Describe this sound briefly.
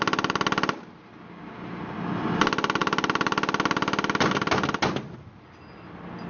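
Repeated bursts of automatic gunfire from weapons mounted on a LAV-25 armored vehicle, a machine gun among them, in several runs of rapid shots broken by short gaps.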